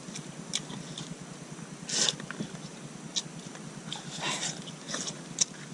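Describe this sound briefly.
People eating rice and chicken with their hands off a banana leaf: close-up chewing and lip smacking.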